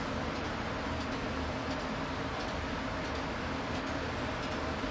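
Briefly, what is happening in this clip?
Steady background hum and hiss.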